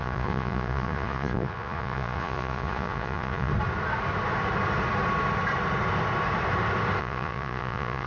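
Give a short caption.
MDmot 3017 diesel multiple unit running along the line: a steady mix of diesel engine and wheel-on-rail rumble, with a continuous whine.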